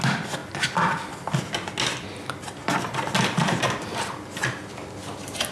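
Scattered clicks and knocks of a glass blender jug holding whole roasted almonds as it is handled and its lid is fitted.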